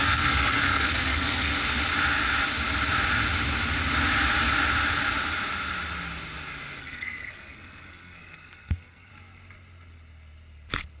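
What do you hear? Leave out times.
Snowmobile running at speed on a packed snow trail, engine and wind noise together.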